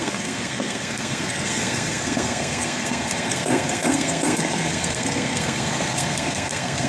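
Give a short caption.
Steady rain falling.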